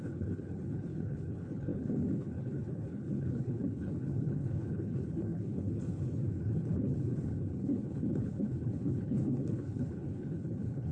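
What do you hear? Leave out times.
A car being driven, its engine and road rumble running strongly and unevenly.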